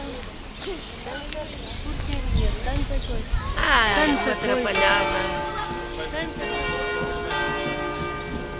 A recording made during a concert day in this park.